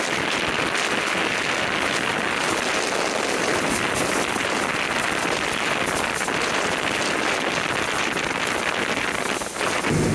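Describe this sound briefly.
Motorboat running fast on open sea.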